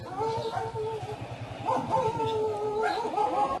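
A dog howling in two long, drawn-out calls, the second beginning about two seconds in.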